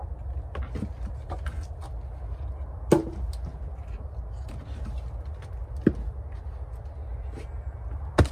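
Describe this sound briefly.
Chopping blows on wood.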